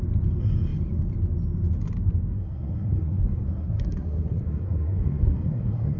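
Steady low rumble of engine and tyre noise heard inside a moving car's cabin.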